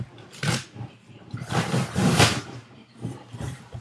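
Cardboard shipping box being opened by hand: the flaps scrape and rustle in a few short bursts, the loudest about two and a half seconds in.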